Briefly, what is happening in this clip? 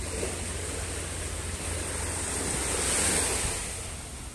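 Sea waves washing ashore, with wind buffeting the microphone in a low rumble.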